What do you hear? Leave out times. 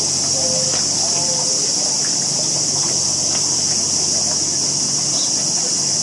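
Loud, continuous chorus of summer insects: a steady high-pitched buzzing drone.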